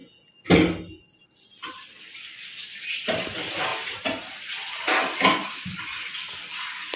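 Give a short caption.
Dishes and cutlery clattering.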